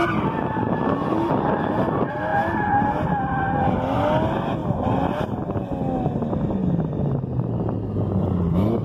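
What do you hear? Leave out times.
Toyota Aristo's 1JZ-GTE VVTi turbocharged straight-six with no exhaust, open straight from the turbo elbow, revving up and down over and over while the car drifts.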